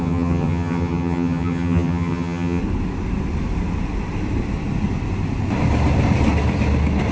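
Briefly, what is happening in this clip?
Steady running noise inside an older-type Thai Railway sleeper carriage moving along the track.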